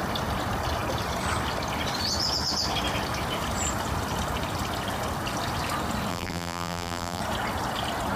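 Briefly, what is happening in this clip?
Steady trickling and pouring of water running into a garden koi pond.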